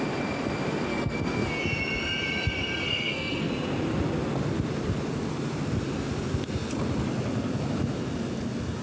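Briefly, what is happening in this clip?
Metro train pulling into the station.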